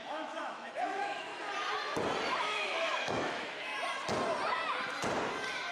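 Heavy thuds about once a second, starting about one and a half seconds in, over a crowd shouting in a large hall during a pro wrestling match.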